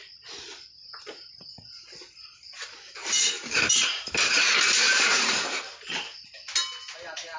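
Scattered light clinks and knocks, then a loud burst of hissing, rustling noise lasting about two and a half seconds.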